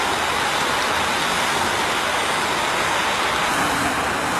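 Steady, even rushing noise of a storm outdoors, with no distinct events.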